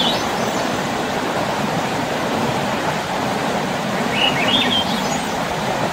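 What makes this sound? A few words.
thrush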